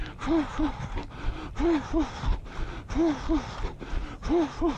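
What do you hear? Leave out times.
A runner's heavy, rhythmic breathing while running.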